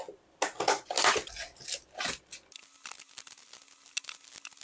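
Scissors cutting the plastic wrap on a trading-card booster box, with loud crackling and tearing of the plastic for about two seconds. After that, faint rustling and ticking as the foil booster packs are handled.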